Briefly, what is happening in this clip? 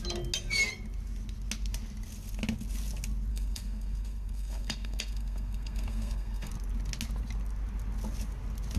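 Wood fire of oak and chestnut logs burning in a steel-drum firebox: crackling with frequent sharp pops, and metal clinks and knocks as a poker stirs the logs and a fresh split log is loaded in, over a steady low rumble.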